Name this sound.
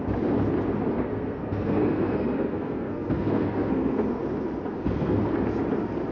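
fireworks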